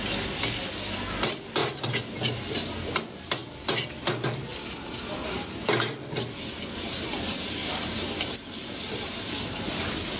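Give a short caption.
Metal wok ladle scraping and clanking rapidly against a wok while noodles are stir-fried over high gas heat, over a frying sizzle.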